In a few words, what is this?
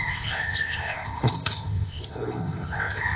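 rooster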